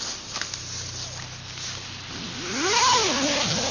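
A man's drawn-out wordless exclamation about three seconds in, rising and then falling in pitch with a breathy rush, over a low steady hum.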